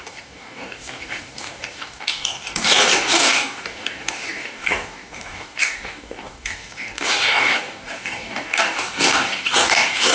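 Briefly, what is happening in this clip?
Chopsticks scraping and clicking against a stainless steel bowl as sauce-soaked rice is shovelled into the mouth, with chewing in between.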